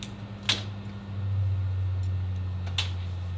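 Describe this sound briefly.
Small clicks and clinks of barb fittings and pliers being handled as the fittings are screwed into a plastic water tank.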